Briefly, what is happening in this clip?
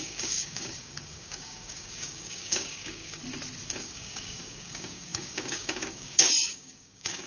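Methi thepla frying in oil on a hot tawa, sizzling steadily. A metal spatula clicks and scrapes against the pan as the flatbread is pressed and turned.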